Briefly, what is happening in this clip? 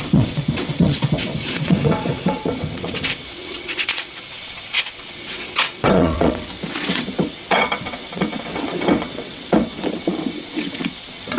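Seeds and stringy pulp being scooped by hand out of a raw pumpkin: irregular wet scrapes and squelches, with sharp little clicks as the scraps drop onto an enamel plate.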